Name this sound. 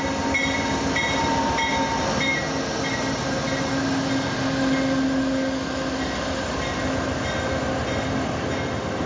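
passenger train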